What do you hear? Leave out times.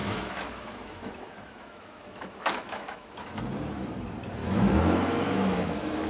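A few sharp clicks.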